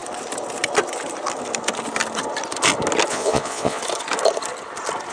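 Scattered clicks and light knocks of hands unclipping a wire from the radiator fan, with one sharp click about a second in and a few smaller ones after.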